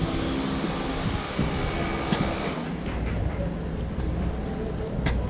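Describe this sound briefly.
Street noise with a motor vehicle engine running, broken by three short sharp clicks.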